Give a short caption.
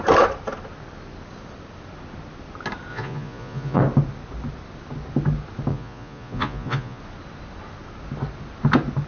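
Scattered clicks and knocks of hands handling a drill chuck clamped onto an alternator's threaded shaft on a wooden bench, as the chuck is tightened.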